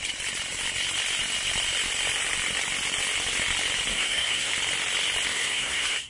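Cordless brushless 1/2-inch impact wrench hammering continuously on a car wheel's lug nut, then cutting off suddenly about six seconds in. The nut does not come loose: the wrench, on its high-power setting, lacks the power to break it free.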